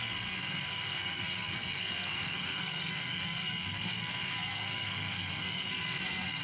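Electric blender motor running steadily at high speed with a constant whine, blending a banana milkshake in the jar.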